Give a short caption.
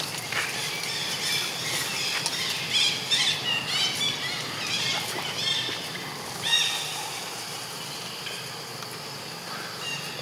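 Forest ambience: a steady high hum under many short, high-pitched chirps and squeaks from wild animals, with a few sharp clicks.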